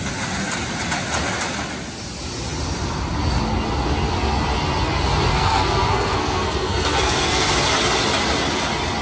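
Steel roller coaster train rolling through its brake run, its wheels rumbling on the track. The rumble swells about three seconds in and eases off near the end.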